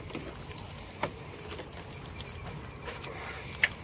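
A few light, separate clicks of a 5/16 spanner working the exhaust heat shield bolts under the car, over a low steady rumble.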